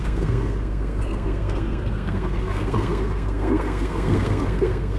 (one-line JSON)
{"title": "Embarkation, Furore guard engine and sound of waves Saint-Nazaire, France - Pier Saint-Nazaire", "date": "2021-02-20 18:20:00", "latitude": "47.27", "longitude": "-2.20", "altitude": "6", "timezone": "Europe/Paris"}